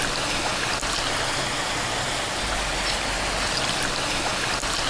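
Steady outdoor rushing noise with an uneven low rumble, wind on the microphone, and a few faint light ticks scattered through it.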